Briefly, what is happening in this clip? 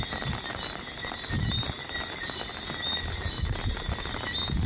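A night chorus of frogs calling in steady, overlapping high chirps, over rain patter and irregular low gusts of wind on the microphone.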